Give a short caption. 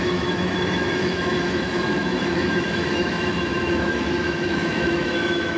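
Loaded freight cars of a CN manifest train, mostly tank cars with a coil car, rolling steadily past close by. The steel wheels on the rails make a continuous loud rumble, with rapid clicking over the rail joints and a faint steady ringing whine from the wheels.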